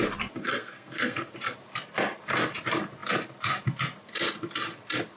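Precision screwdriver turning the motherboard's mounting screws into a mini PC's metal chassis: a run of faint, irregular small clicks and ticks, about three a second.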